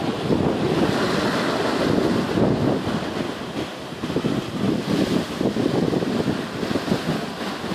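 Strong wind of about 35 knots buffeting the microphone over the rush of churning wake and breaking sea water behind a sailing catamaran's hulls. The noise rises and falls in surges, with no steady tone.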